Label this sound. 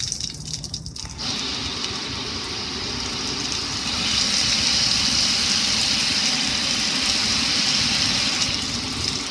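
water spray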